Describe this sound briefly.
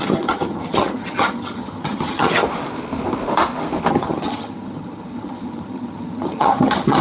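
A cat scratching and pawing at a cardboard box and the carpet: irregular scratches and taps in two spells.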